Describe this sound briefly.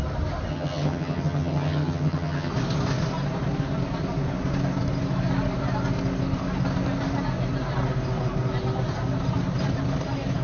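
City bus heard from inside the passenger cabin.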